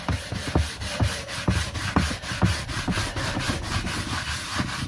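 A blue cloth rubbing briskly back and forth over a freshly oiled wooden marquetry panel, wiping off the excess finishing oil in regular strokes about two a second.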